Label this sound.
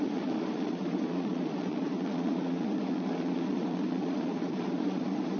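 drilling rig engine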